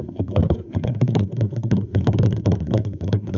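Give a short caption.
Scratch-off lottery ticket being scratched: a quick, uneven run of short scraping strokes on the card's coating, close to the microphone.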